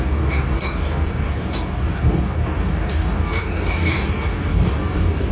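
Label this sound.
utensils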